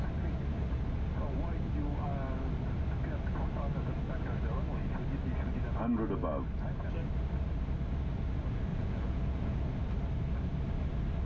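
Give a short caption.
Steady low rumble of airflow and engines in a jet airliner's cockpit on final approach, with faint voices coming and going over it.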